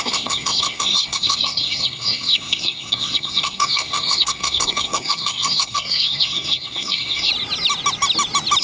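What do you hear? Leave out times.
A flock of baby chicks peeping continuously, many high downward-sliding cheeps overlapping.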